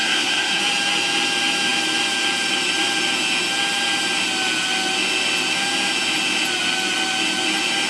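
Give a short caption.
Milwaukee electric drill core-drilling out a valve guide bore in a cast-iron big-block Chevy cylinder head, the step before fitting K-Line guide liners.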